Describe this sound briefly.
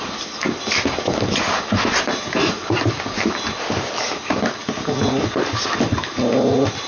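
Italian Greyhound and Ibizan hound puppies play-fighting on carpet: scuffling with many short clicks and knocks of paws and jaws.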